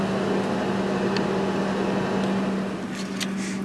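Steady mechanical hum: one low, even tone over a constant hiss, from a running machine such as a fan or motor. There are a few faint light clicks near the end.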